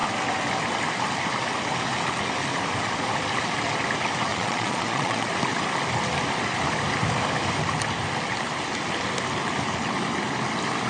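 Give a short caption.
Steady, even rushing background noise.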